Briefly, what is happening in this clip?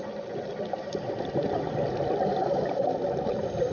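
Underwater sound of a scuba diver breathing through a regulator.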